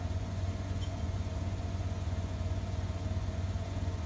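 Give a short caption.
Front-loading washing machine running, a steady low hum with a constant motor whine that holds unchanged throughout.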